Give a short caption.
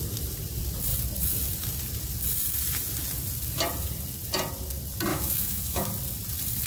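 Marinated chicken gizzards and sausages sizzling on a hot barbecue grill grate, a steady hiss over a low rumble.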